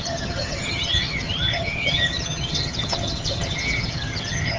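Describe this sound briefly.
Several small songbirds chirping and singing together, with many quick high notes and short arched calls overlapping throughout, over a faint steady low background noise.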